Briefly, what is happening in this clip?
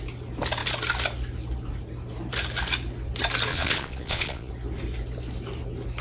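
A bottle of stencil ink being shaken by hand, a faint swishing of liquid in several separate rounds, over a steady low hum.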